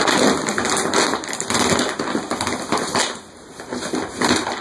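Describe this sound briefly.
Empty plastic dog food bag crinkling and rustling as a dog roots around inside it with its head in the bag. The crackling comes in irregular spells with brief lulls.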